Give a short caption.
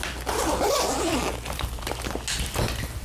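Zipper of a soft insulated lunch bag being pulled open in a run of short strokes, with fabric rustling.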